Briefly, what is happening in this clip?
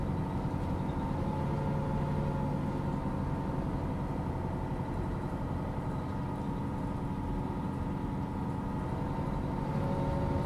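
Diesel engine of a MAN A23 NG313 articulated bus running steadily, with a steady drone and a whine on top.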